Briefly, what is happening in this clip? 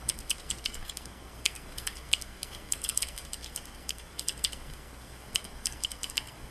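Computer keyboard being typed on in short runs of keystrokes separated by brief pauses.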